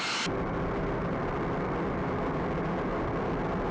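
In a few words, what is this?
food processor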